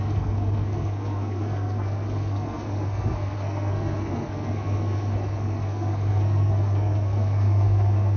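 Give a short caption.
Maytag Heritage top-load washing machine in its spin cycle.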